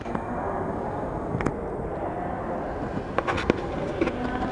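Steady background hubbub of a large indoor hall, with a few sharp clicks about one and a half seconds in, around three and a half seconds in, and near the end.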